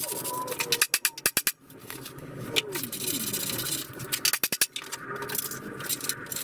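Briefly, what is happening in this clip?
A socket ratchet and spanners tightening steel nuts and bolts: bursts of quick ratchet clicking, tools clinking against the metal, and a few short squeaks as the nuts turn.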